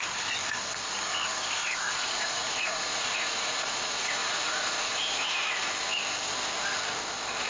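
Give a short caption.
Insects chirring steadily in a grassy field.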